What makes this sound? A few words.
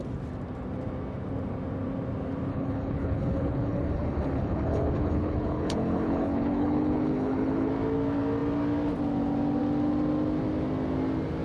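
car engine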